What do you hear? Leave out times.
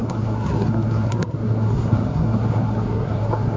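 Pickup truck driving on a gravel road, heard from inside the cab: a steady low engine drone with tyre and road rumble.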